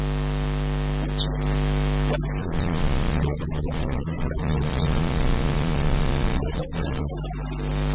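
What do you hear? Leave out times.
Loud, steady electrical mains hum, a buzz made of many even overtones, with hiss over it.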